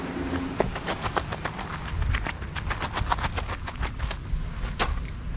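Footsteps crunching on gravel and dirt: a quick, irregular run of sharp crunches starting about half a second in and lasting about four seconds.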